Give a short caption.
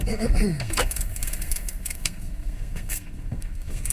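Boat engine idling with a steady low hum while a multiplier fishing reel is wound against a hooked fish, giving off small metallic clicks.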